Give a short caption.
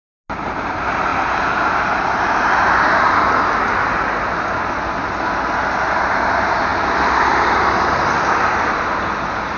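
Road traffic on a busy street: vehicles passing, their noise swelling and fading.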